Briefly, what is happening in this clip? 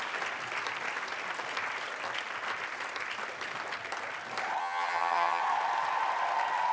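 Large crowd applauding, a dense rattle of many hands clapping.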